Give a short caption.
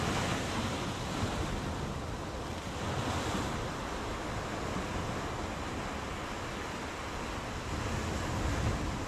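Sea surf breaking and washing in steadily, swelling a few times, with wind rumbling on the microphone.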